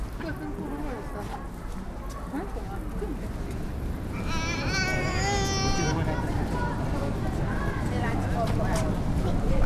The Old Market, Hereford, UK - sequence
A sequence of sounds captured during a walk in the city centre of Hereford. I start in the Old Market, then to the High Road shopping area, through the Cathedral and finally Bishop's Mradow and King George V Playing fields.
MixPre 3 with 2 x Rode NT5s
England, United Kingdom, April 2019